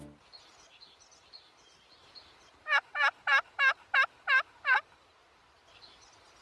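A run of seven turkey yelps about two and a half seconds in, evenly spaced at roughly three a second and lasting about two seconds. Faint songbird chirps can be heard around it.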